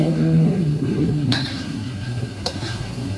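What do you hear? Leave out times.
A metal spatula stirring chicken and tofu in sambal tumis frying in a wok.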